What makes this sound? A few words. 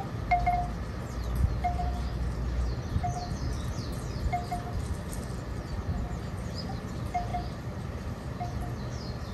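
chime note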